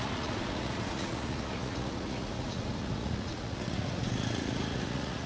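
Steady street noise with a low mechanical hum, swelling briefly about four seconds in as a vehicle passes.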